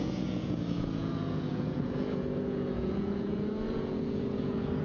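Racing motorcycle engines at a distance, a faint steady drone of several engine tones shifting slowly in pitch.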